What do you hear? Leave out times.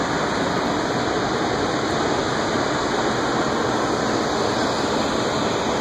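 Steady rush of Eagle Creek's white water below the trail, an even unbroken roar.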